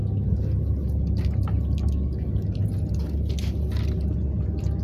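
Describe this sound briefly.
Sea water lapping and dripping against a moored boat and the quay edge.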